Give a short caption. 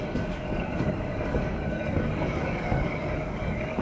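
TTC Peter Witt streetcar rolling past on steel rails.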